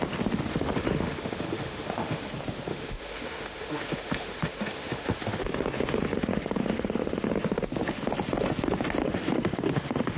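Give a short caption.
Horses galloping.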